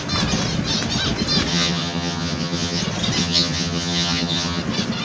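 A cageful of zebra finches calling, with many short, rapid chirps overlapping, over a low steady hum.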